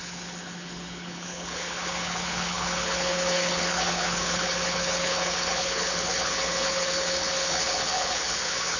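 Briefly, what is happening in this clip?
Kuraki KBT-11WA CNC horizontal boring mill running its program.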